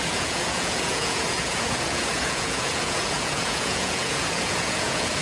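Steady rush of falling water from waterfalls inside a cave, an even hiss with no breaks.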